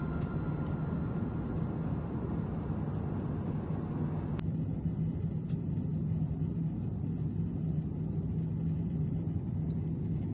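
Airbus A350 airliner cabin noise in cruise: a steady low rumble of engines and airflow heard from inside the cabin, with a steady low hum.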